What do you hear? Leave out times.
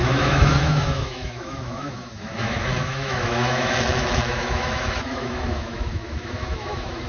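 Large multirotor crop-spraying drone spinning up its rotors and lifting off.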